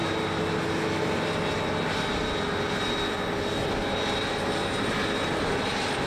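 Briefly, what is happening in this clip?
CLAAS Jaguar 980 forage harvester's 850 hp V12 engine running under load while chopping corn.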